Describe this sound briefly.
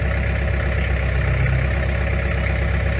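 Tractor engine idling steadily with a post-hole auger hitched on but not turning.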